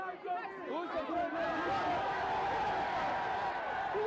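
Large crowd shouting and yelling excitedly, a few separate shouts at first, swelling into a sustained mass yell about two seconds in.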